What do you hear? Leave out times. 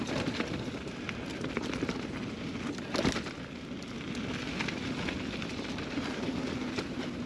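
Mountain bike rolling fast down a rocky, rooty dirt trail.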